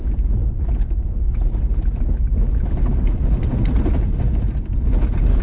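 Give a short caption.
Vehicle driving on a gravel road: a steady low rumble of tyres and engine with wind noise on the microphone, and a few faint ticks here and there.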